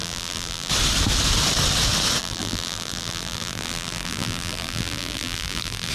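Hot oil sizzling steadily in a frying pan around Jamaican fried dumplings, with a few small pops and one sharp pop about a second in.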